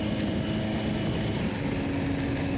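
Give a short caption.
1983 Kawasaki GPZ1100's inline-four engine running at road speed under a steady rush of wind.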